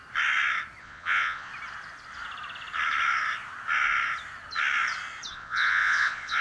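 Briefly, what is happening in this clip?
Crows cawing over and over.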